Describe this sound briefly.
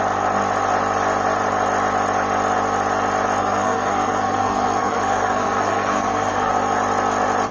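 Krups EA81 espresso machine's pump running steadily with a hum as coffee is brewed into the cup.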